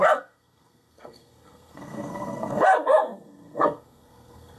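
English Cocker Spaniel giving short, pitched, yelping barks: one right at the start, then three in quick succession about three seconds in, with a rougher, lower sound under the first two of that group.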